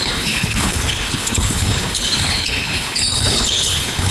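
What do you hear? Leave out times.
Handballs bouncing on a wooden sports-hall floor and being caught, with scattered footsteps and brief shoe squeaks as players move through a drill.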